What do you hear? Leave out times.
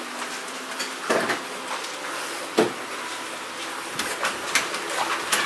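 Scattered clicks and light knocks of dogs' claws and paws moving on a metal checker-plate floor, over a faint steady hum.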